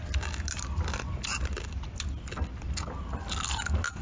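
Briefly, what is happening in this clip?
Close-up chewing and crunching of cooked crab.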